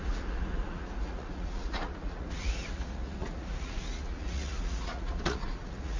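Handling sounds from a PC case: two light knocks, about one and a half seconds in and near the end, with rubbing in between as the case is moved and its hinged glass side panel is swung open.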